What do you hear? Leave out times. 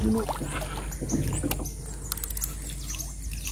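Scattered light clicks and knocks of gear being handled on a fishing kayak.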